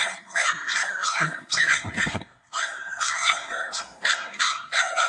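A litter of three-week-old Cane Corso puppies yipping and whining, many short high-pitched yips overlapping one another without a break.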